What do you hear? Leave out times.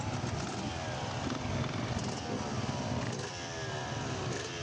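Several motocross bikes running on a start line, their engines blipped again and again, each rev falling back in pitch.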